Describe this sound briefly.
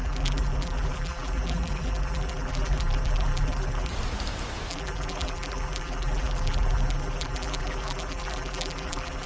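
Steady rain falling, a dense hiss flecked with small drop ticks.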